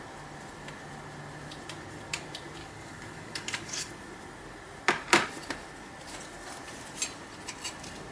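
Metal clicking and clinking as a throttle body is worked loose and pulled off the intake manifold, with two sharper knocks close together about four and a half seconds in.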